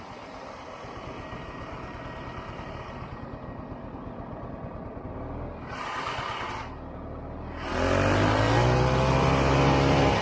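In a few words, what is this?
snowmobile engine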